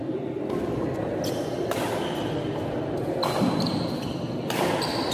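Badminton rackets striking the shuttlecock in a fast doubles rally, about five sharp hits. Between the hits come short high squeaks of shoes on a wooden court floor, over a steady murmur from a crowd in a large hall.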